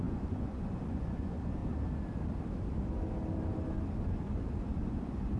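Wind rumbling on the microphone, steady and low. A faint hum of a few tones comes and goes about three seconds in.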